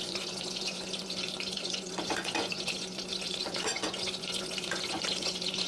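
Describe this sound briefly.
Meat frying in oil, a steady sizzle, with a few sharp clicks of a knife blade against the plate as a cucumber is sliced.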